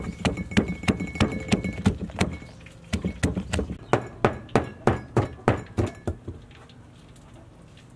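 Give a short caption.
Wooden pestle pounding in a mortar.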